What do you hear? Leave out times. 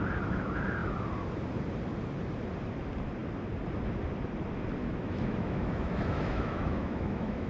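Hurricane-force wind with driving rain, a dense rushing noise that buffets the microphone.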